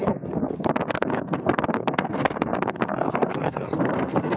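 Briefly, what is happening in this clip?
Wind buffeting the camera's microphone, a loud, continuous crackling rush.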